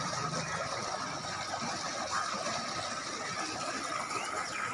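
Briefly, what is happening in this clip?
Muddy floodwater of the swollen Godavari rushing and churning past the riverbank: a steady rushing noise with a constant thin high tone running over it.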